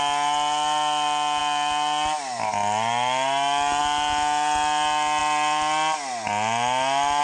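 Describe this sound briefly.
Stihl 070 two-stroke chainsaw ripping lengthwise through a teak log at high revs.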